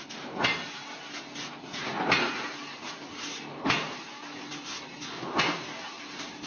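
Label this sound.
forging machine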